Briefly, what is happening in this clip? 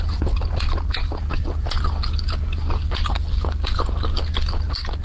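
Close-miked chewing and biting of sea snails in chili sauce: many sharp clicks and wet smacking mouth sounds, over a steady low hum.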